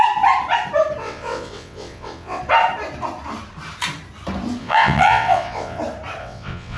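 Dogs yipping and whining in runs of short, high-pitched yelps: a cluster at the start, another about two and a half seconds in and a louder one about four and a half seconds in. A sharp knock sounds about three and a half seconds in.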